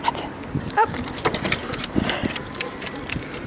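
Light clicks and taps of a dog moving on paving stones on a leash, with one short, loud pitched call about half a second in.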